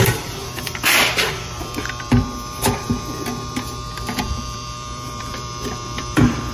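Sheet-metal control panel cover of a powder coating oven being handled and closed: several sharp metal knocks and a brief scrape about a second in, over a steady electrical hum.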